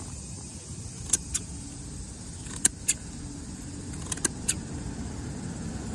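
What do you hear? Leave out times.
KAMAKI hand grass shears snipping lawn grass.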